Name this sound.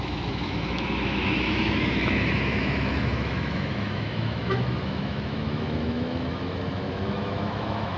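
bus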